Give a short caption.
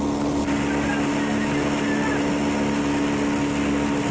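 Coaching launch's outboard motor running steadily at a constant speed as it keeps pace with a rowing eight, a loud even hum heard from aboard the boat.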